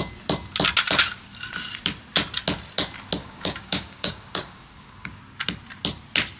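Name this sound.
hammer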